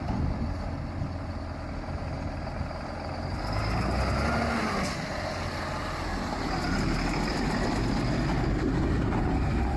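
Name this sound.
tractor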